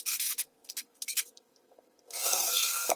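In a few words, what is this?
cordless drill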